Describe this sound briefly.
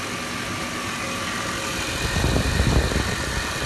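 2006 Audi A8's 4.2-litre V8 idling steadily, heard from under the car.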